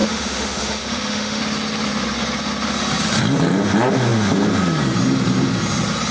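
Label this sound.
car engine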